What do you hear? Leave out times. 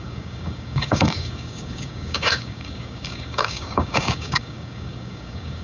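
Small clicks, taps and rustles of nail-art stickers being handled and picked up with a thin picker tool. The sounds come in three short clusters.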